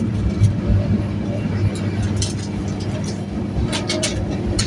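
A steady low mechanical hum, like an engine running, through scattered short scrapes and clicks.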